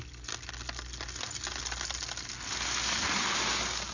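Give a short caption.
Small smooth pebbles and gravel pouring from a plastic bucket into a black plastic preformed pond liner.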